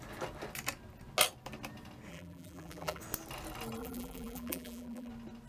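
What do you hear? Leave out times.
Small milling machine's spindle running steadily, with a small bit in its drill chuck working the aluminium part.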